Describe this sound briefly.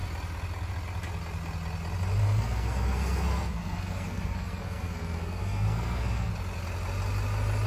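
Off-road vehicle engine running at low revs while crawling, its drone rising and falling, with a few sharp knocks along the way.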